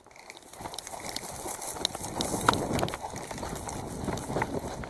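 A person running, with footsteps and the rustle and knock of clothing and gear; it builds about a second in and continues as an uneven patter.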